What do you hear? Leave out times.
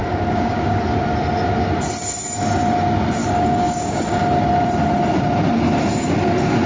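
Electric-hauled passenger train with LHB coaches running past close by: a continuous loud rumble of steel wheels on rail with clickety-clack over the joints and some wheel squeal.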